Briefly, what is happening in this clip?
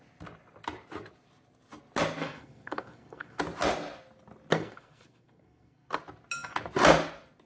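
Plastic hand-press vegetable dicer chopping cucumber: the hinged lid is pressed down repeatedly, forcing the pieces through the blade grid, giving a string of sharp plastic clacks and thunks with short pauses between them.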